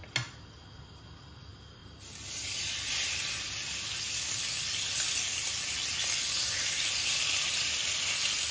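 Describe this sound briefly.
Beef steaks sizzling loudly on a smoking-hot cast-iron ridged grill pan.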